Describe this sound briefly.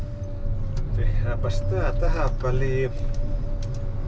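Ponsse Scorpion King harvester running steadily while its H7 harvester head fells and processes a tree: a constant engine hum under a steady hydraulic whine, with scattered clicks and knocks.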